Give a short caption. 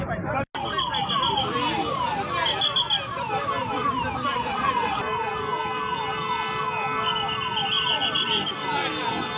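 Crowd voices.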